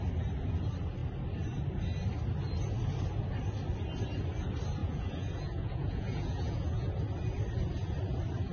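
Steady low rumble of vehicle engines and road noise heard from inside a car's cabin, alongside a column of armoured military vehicles on the road.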